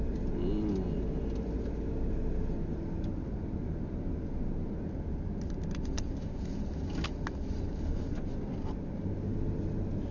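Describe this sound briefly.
Steady engine and road rumble inside a moving car's cabin.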